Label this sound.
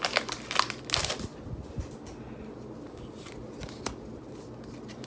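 card packaging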